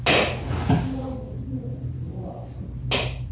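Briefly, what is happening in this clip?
A whiteboard marker tapping against the whiteboard.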